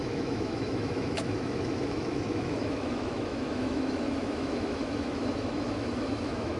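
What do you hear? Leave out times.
Case IH 2366 combine's six-cylinder diesel engine running steadily at low revs, heard from inside the cab.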